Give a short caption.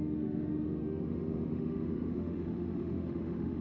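Sport motorcycles' inline-four engines idling steadily while stopped.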